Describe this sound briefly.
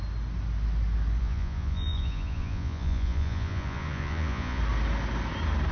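Outdoor background: a low, fluctuating rumble.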